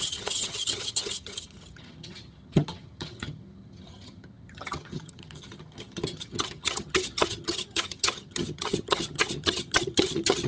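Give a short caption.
Wire balloon whisk beating eggs and sugar in a stainless steel bowl.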